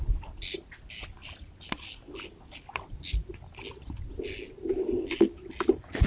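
Scratchy, crackling rustles and a few sharp clicks as a speargun's line is hauled in by hand to bring in a speared snakehead.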